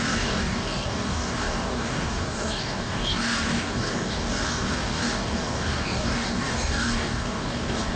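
Small garden birds chirping and twittering, with many short, quick calls, over a steady low background rumble and a few soft rushing surges every couple of seconds.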